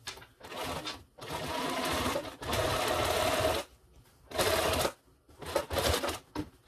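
Sewing machine running in short runs, starting and stopping several times, stitching a zipper onto leatherette.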